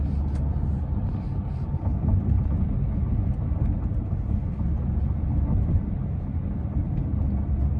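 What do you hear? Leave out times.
Steady low road rumble of a moving car heard from inside the cabin: tyre and engine noise.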